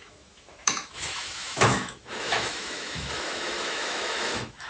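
A teaspoon clicking and knocking against a small bowl of oatmeal as it is scooped: a sharp click about a second in and a louder knock a second later, then only faint room noise.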